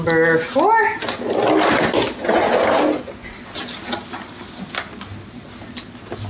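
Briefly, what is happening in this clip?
Velcro tabs on a travel-crib mattress being pulled through the crib's bottom fabric and pressed shut.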